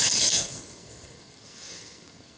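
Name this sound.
pouring water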